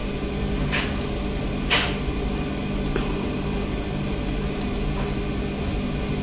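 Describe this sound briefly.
Computer mouse clicking a few times over a steady low hum.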